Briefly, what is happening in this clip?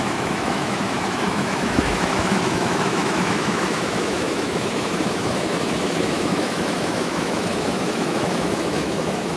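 Mountain stream cascading over rock slabs in a small waterfall: a steady, loud rush of water.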